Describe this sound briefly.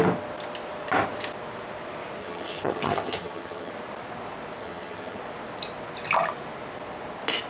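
Making instant coffee by hand: a metal spoon scooping instant coffee granules from a glass jar, with scattered sharp clicks, clinks and short scrapes of spoon against glass.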